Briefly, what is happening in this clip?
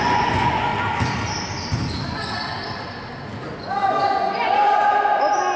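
Basketball bouncing on a sports-hall floor during play, with shoes squeaking in short high chirps and players' voices calling out.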